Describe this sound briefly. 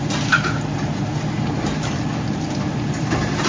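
Kitchen utensils clinking and scraping against dishes and a pan over a steady low hum.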